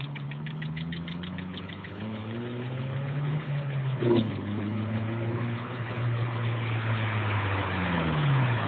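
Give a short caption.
A faint car engine running at a held pitch that creeps slowly upward.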